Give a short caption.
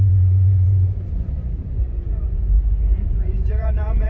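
Engine and road rumble inside a moving car's cabin.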